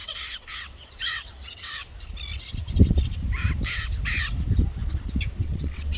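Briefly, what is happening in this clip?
Wild birds calling, many short high calls in quick bursts, some of them close together.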